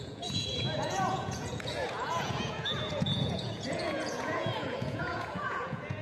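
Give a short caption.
Indoor basketball game in a gym: a basketball bouncing on the wooden court, with players' voices, shouts and short high squeaks throughout.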